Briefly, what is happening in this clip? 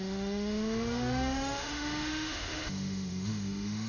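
Sport motorcycle engine under way: a steady note.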